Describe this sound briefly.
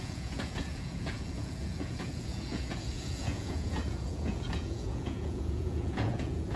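GWR Castle-class steam locomotive pulling away.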